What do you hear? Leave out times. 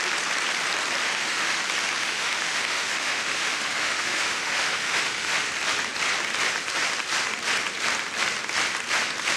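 Concert audience applauding.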